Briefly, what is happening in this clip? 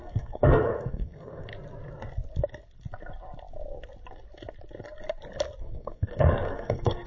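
Underwater water noise heard through a mask-mounted camera.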